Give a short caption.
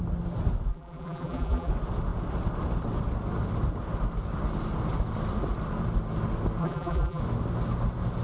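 Mercedes-Benz W204 C-Class V6 engine running under way, its steady hum shifting in pitch in steps a few times, over wind and road noise.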